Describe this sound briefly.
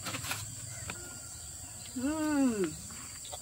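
Steady high-pitched insect drone.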